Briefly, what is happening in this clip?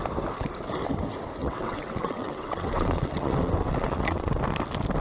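Wind buffeting the microphone over water splashing and sloshing against a small boat's hull as it moves through choppy sea.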